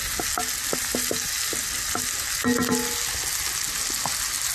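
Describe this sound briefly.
Praženica of bacon, onion and wild mushrooms sizzling in a frying pan, a steady hiss broken by frequent clicks and scrapes of a utensil stirring the pan.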